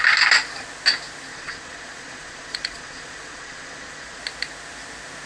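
Computer keyboard keystrokes in a quick burst of about half a dozen, then a few single clicks and two quick double clicks further on.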